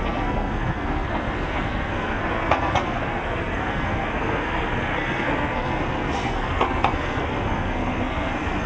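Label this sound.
traffic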